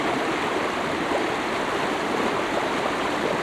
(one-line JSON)
{"title": "Sveio, Norwegen - Norway, Holsvik, small stream", "date": "2012-07-20 17:00:00", "description": "On a steep hill in a forest. The sound of a vivid small stream with fresh cold water.\ninternational sound scapes - topographic field recordings and social ambiences", "latitude": "59.70", "longitude": "5.54", "altitude": "24", "timezone": "Europe/Oslo"}